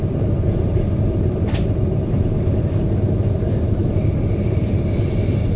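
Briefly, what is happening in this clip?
ED4MK electric multiple unit running along the track, heard from inside the carriage: a steady low rumble of wheels and running gear.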